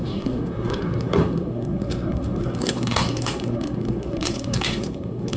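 Wax-paper wrapper of a trading-card pack being torn and crinkled open by hand: one sharp snap about one and a half seconds in, then a run of short crackles and tears in the second half.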